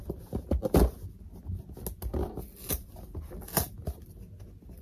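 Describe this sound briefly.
Hands working at a cardboard toy box to get it open: scattered scratches, taps and small knocks of the packaging being handled.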